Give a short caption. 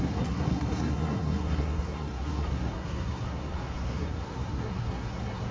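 Steady rushing hiss of gasoline being pumped through a gas-pump nozzle into a car's fuel tank.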